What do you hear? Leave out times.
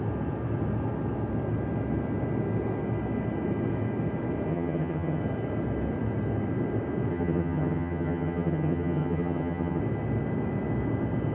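Jet airliner cabin noise in flight: a steady rush of engines and airflow heard inside the cabin, with a few faint steady high whining tones over it.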